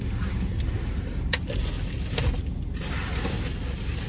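Rustling and a few light clicks of someone shifting in a car seat and handling things, over a low steady rumble in the car's cabin.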